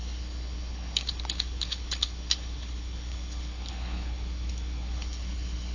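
Computer keyboard being typed on: a quick burst of about nine keystrokes a little over half a second in, then a few fainter clicks near the end, over a faint low hum.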